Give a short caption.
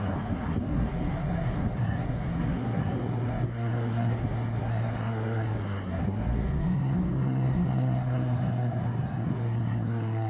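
Stock exhaust of a 2013 Subaru BRZ's flat-four, heard at the tailpipe while driving. The revs climb under acceleration.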